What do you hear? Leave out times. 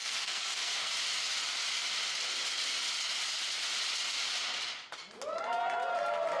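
A tall sculpture of stacked thin wooden slats collapsing.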